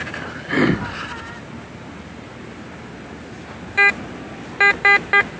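Metal detector target tone: one short beep about three and a half seconds in, then three quick beeps of the same pitch near the end, sounding over a target that is taken for a pull tab.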